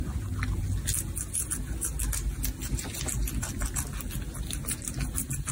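Guinea pigs chewing shredded carrot and lettuce: faint, rapid, irregular crunching clicks.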